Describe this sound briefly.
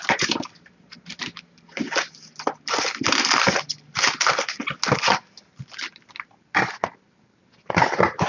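A cardboard trading-card hobby box, 2012 Topps Platinum Football, is opened by hand, and its wrapped packs are pulled out and stacked. The sound is irregular crinkling, rustling and scraping of cardboard and pack wrappers.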